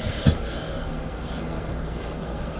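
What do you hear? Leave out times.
Fingers rubbing and kneading through a Jindo dog's fur during a massage, a soft repeated scratchy rustle.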